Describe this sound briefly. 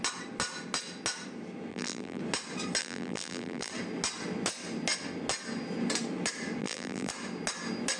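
A round-faced hammer beating a red-hot shield boss over a round stake on an anvil: a steady run of sharp metal-on-metal blows, with a steady rushing noise underneath.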